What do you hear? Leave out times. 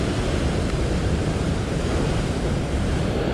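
Ocean surf breaking and washing over a rock shelf in a continuous rushing wash, with wind buffeting the microphone.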